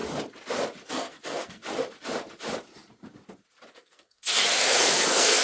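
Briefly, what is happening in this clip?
Water spraying hard from a pressure washer onto a wet carpet.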